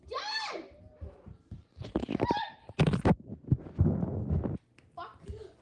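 A child's high voice calling out in short cries, with a sudden loud noise about three seconds in.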